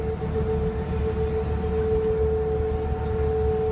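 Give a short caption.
Inside the cabin of an Ikarus 250.59 coach at cruising speed: a steady high whine from the drivetrain, held at nearly one pitch, over the low rumble of the diesel engine and road noise.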